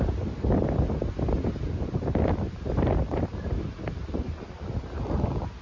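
Wind buffeting the microphone in uneven gusts on a ship's open deck at sea, over the rush of sea water alongside the hull.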